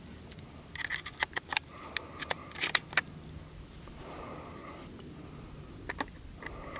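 20-gauge shells being pushed through the loading port into the magazine tube of a Remington 870 pump shotgun. A run of sharp clicks comes as the shells snap past the shell latch, with a busy cluster one to three seconds in and a few more near the end.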